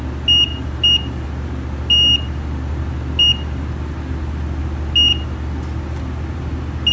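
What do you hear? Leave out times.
Fluke 17B multimeter's continuity beeper giving about seven short high beeps of uneven length.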